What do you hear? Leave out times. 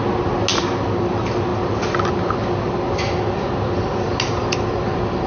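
Crab leg shells cracking as they are broken apart by hand: a few sharp snaps.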